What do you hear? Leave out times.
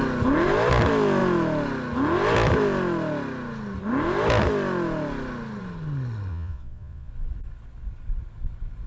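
BMW M6 Gran Coupé's 4.4-litre twin-turbo V8 heard at the exhaust while driving: it slows.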